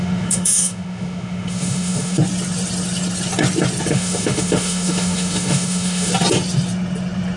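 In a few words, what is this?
microwave oven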